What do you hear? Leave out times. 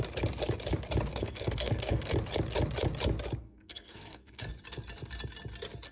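Wire whisk beating eggs into sugar and starch in a ceramic bowl: a rapid, steady clatter of the wires against the bowl.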